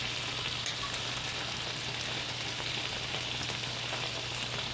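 Pieces of garlic-teriyaki-marinated shark meat sizzling steadily in a hot pan, with a single sharp click about a second in.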